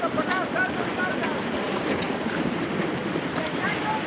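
Steady rushing of a mudflow, muddy floodwater pouring through the street, with faint distant shouting voices over it.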